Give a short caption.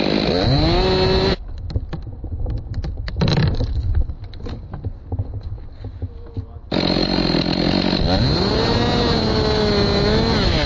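Two-stroke chainsaw at full throttle cutting into a maple trunk, its engine pitch dipping and recovering as the chain bites into the wood.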